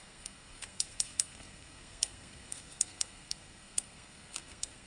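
Stylus tip tapping and clicking on a tablet screen while handwriting: faint, short, sharp clicks at an irregular pace, about three a second.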